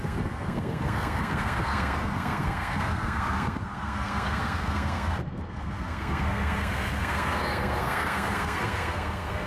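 A CSX freight train rolling past with a steady, loud low rumble, with wind on the microphone.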